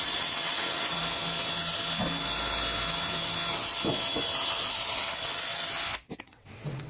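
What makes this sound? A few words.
wire wheel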